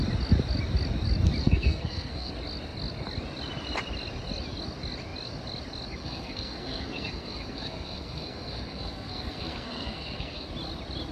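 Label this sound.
insect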